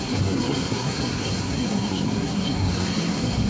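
Truck engine running steadily while driving, a low even drone with road noise, heard from inside the cab.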